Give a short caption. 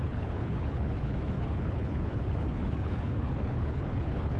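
Light aircraft in flight heard from an externally mounted camera: a steady low engine and propeller drone under loud, even wind rush.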